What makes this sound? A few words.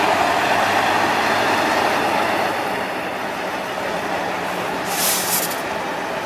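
truck engine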